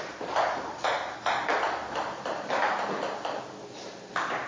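Table tennis ball clicking sharply off paddles and the table in a rally, about one hit every half second, then a few scattered clicks, the loudest near the end.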